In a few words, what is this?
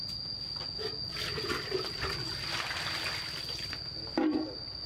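water splashing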